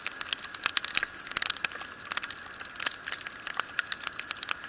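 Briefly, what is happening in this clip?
Raindrops striking the housing of a motorcycle-mounted camera while riding in rain.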